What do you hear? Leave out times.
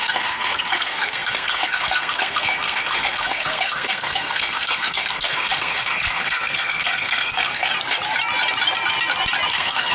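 A crowd banging metal pots, pans and lids in a cacerolada: a dense, unbroken metallic clatter of many strikes at once, steady in loudness throughout.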